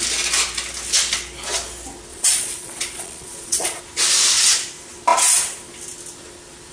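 Steel drywall knife scraping and smoothing all-purpose joint compound along a drywall corner: a series of short, faint scrape strokes with a couple of sharper clicks.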